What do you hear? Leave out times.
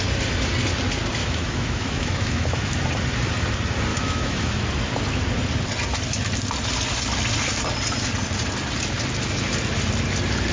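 Fried rice sizzling in a hot wok, with scattered clinks and scrapes of the spatula, over a steady low rumble.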